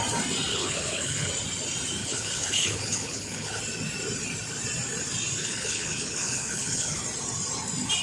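Oil sizzling steadily in a large karahi wok full of deep-frying dough rounds, with a brief clink near the end.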